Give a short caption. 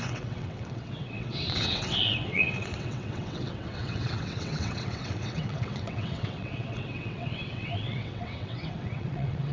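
A steady high insect buzz from cicadas and katydids in the undergrowth, with short repeated bird chirps.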